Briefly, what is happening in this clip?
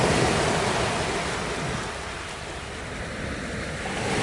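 Small sea waves breaking and washing up a beach.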